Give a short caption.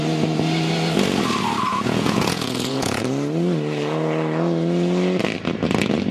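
Mitsubishi Lancer Evolution IX rally car's turbocharged four-cylinder engine pulling hard. The revs climb and drop again and again as it accelerates, shifts and brakes through the bends.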